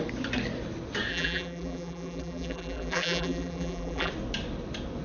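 A few light clicks and taps as gauge needles are handled and pressed onto the stepper motor shafts of a bare instrument cluster circuit board. The loudest tap comes about two and a half seconds in, with a short ring, and a smaller click follows a second later.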